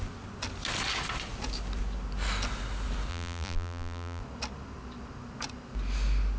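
A clock ticking steadily, about one tick a second. Fabric curtains rustle as they are handled, loudest about half a second in and again near the end, over a low hum that comes and goes.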